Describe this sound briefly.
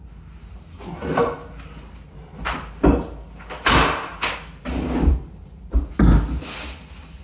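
Irregular wooden knocks, clunks and short scrapes as a steel pry bar levers a cast iron radiator and the boards of its wooden dolly.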